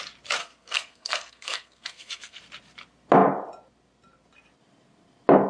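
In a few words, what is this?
cucumber slices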